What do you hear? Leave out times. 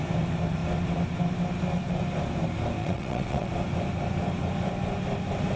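Detroit Diesel 6V92TA two-stroke V6 diesel of a 1985 GMC RTS transit bus pulling away.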